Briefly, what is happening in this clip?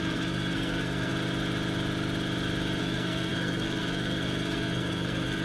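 Light helicopter in cruising flight heard from inside the cabin: a steady drone of engine and rotor, holding one even pitch and level.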